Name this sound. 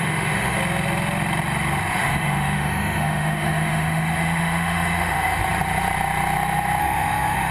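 race car engine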